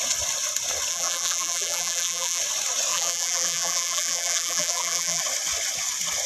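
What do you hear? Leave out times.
Water gushing steadily from the outlet pipe of a solar-powered DC tubewell pump.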